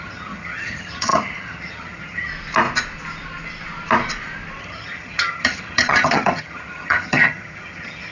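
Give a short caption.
Wooden pestle pounding vegetables in a wooden mortar, with a metal spoon clinking and scraping against the mortar as it turns the mix.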